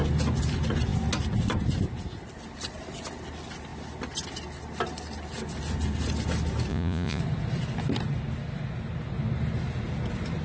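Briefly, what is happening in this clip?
Screwdriver backing out the screw on a run capacitor's metal mounting strap.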